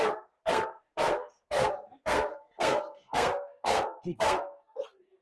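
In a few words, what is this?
dog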